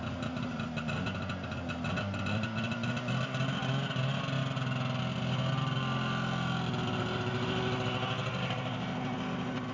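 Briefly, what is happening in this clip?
1989 Arctic Cat Jag 340 snowmobile's two-stroke twin idling steadily as it warms up after its first start of the season.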